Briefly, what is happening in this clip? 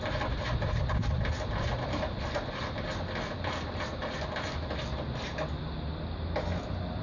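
Socket ratchet wrench clicking in quick runs as bolts are turned down.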